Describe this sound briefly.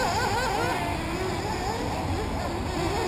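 Several 1/8-scale nitro RC buggy engines racing, a high-pitched buzz whose revs rise and fall quickly and overlap.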